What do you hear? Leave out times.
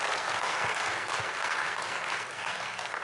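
Congregation applauding.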